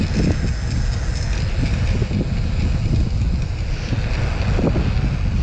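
Wind buffeting an action camera's microphone as a bicycle rides fast down a paved road: a steady, heavy low rumble.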